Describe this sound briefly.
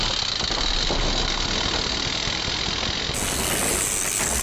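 Mountain bikes riding over a dirt trail feature: a steady hiss of tyres and movement with scattered clicks and rattles, changing abruptly several times as short clips are cut together.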